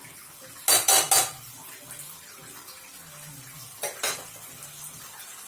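Metal spatula clanking and scraping against the inside of a metal pressure cooker while stirring chunks of papaya: three sharp clanks in quick succession about a second in, then two lighter knocks a few seconds later.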